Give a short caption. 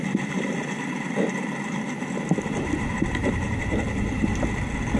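Underwater noise picked up by a diver's camera in its housing: a steady low rush of water with many scattered sharp clicks and knocks.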